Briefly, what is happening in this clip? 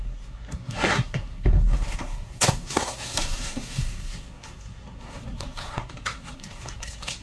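A trading-card box is handled on a table with a few sharp knocks and taps, and its wrapping and a foil pack crinkle as they are torn open.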